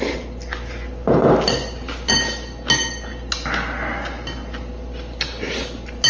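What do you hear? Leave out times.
Someone eating ramen: chewing and slurping noodles, with two longer slurps.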